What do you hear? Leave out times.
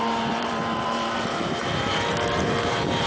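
A 52cc single-cylinder two-stroke gas engine and propeller of a large RC Edge 540 aerobatic plane in flight, running steadily, its pitch rising and falling with the throttle through manoeuvres.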